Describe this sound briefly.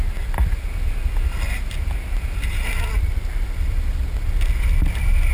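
Wind rumbling on the microphone, with three sharp clicks along the way.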